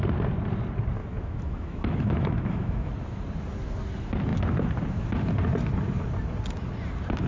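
Aerial firework shells bursting: a series of sharp booms a second or two apart, about five in all, with a low rumble continuing between them.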